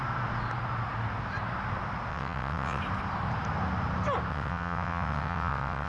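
Steady drone of highway traffic.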